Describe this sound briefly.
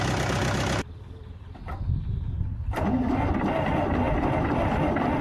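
Diesel tractor engines at cold start.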